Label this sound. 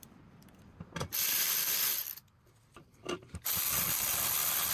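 ratchet wrench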